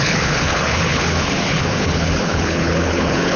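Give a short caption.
Road traffic: car engines running and tyres passing through a junction, over a steady rushing noise from wind on the microphone.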